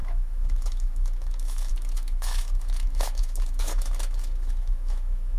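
A baseball card pack's foil wrapper being torn open and crinkled by hand, in several short crackling bursts through the middle, over a steady low hum.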